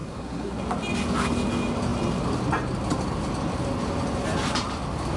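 A vehicle engine running steadily with a low rumble, with a few sharp plastic knocks and clatter as a car's front bumper cover is pulled away.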